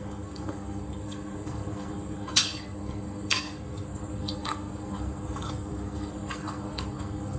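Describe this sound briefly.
Spoon and chopsticks clicking now and then against bowls and plates as a person eats, over a steady background hum.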